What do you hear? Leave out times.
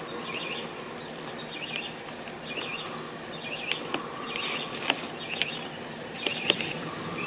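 Insects calling: a steady high-pitched whine.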